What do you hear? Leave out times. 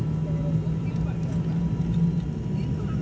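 Steady, even drone of a high-wing turboprop airliner's engines and propellers heard inside the passenger cabin on the approach to landing, a strong low hum with a faint steady tone above it.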